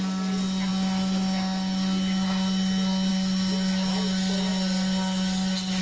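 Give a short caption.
Makita DBO380 18V brushless cordless finishing sander running steadily with its pad sanding an aluminium car wheel: an even buzz held at one pitch, with no change in speed.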